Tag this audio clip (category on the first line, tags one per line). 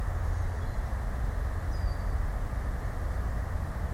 Soundscapes > Nature
raspberry-pi
nature
phenological-recording
soundscape
natural-soundscape
alice-holt-forest
meadow
field-recording